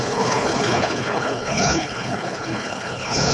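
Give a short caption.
Benchtop drill press motor running steadily, starting abruptly, while it drills a row of holes in a wooden board on a homemade CNC rig.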